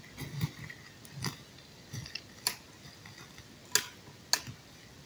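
Small campfire of dry twigs crackling just after lighting: scattered sharp pops and snaps.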